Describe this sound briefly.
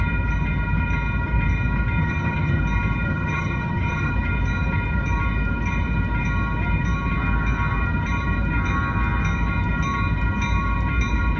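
Grade-crossing bells ringing with steady, evenly repeated strikes as a Coaster commuter train approaches.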